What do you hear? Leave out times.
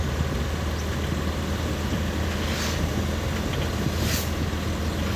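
Truck engine and road noise heard from inside the cab while driving at a steady speed: a constant low drone.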